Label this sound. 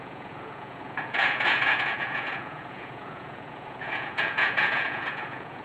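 truck loading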